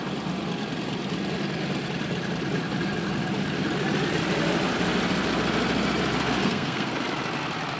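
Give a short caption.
Mitsubishi A6M Zero's radial engine running at idle after start-up, a steady, uneven rumble.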